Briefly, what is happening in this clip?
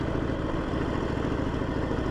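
Harley-Davidson Sportster 1200's V-twin engine running steadily under throttle, pulling the motorcycle up a hill.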